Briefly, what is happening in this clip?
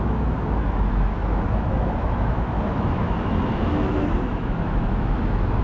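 City road traffic: cars and other vehicles passing, a steady low rumble of engines and tyres with no distinct single event.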